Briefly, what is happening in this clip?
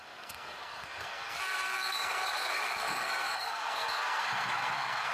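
Basketball arena crowd noise swelling as time runs out.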